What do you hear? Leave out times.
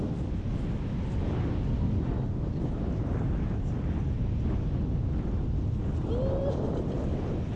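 Steady airflow buffeting the camera microphone during a tandem paraglider flight, loud and unbroken.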